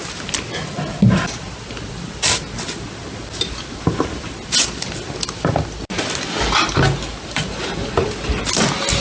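Scattered light taps and clicks of kitchen handling: baked kata pastries lifted off a metal baking tray and set down on a wooden board, with a dull knock about a second in and a few sharper clicks.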